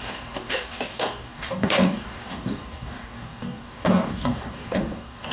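Metal clanks and knocks of an alloy wheel being lifted and fitted onto a car's front hub, with a louder pair of knocks about three and a half seconds in.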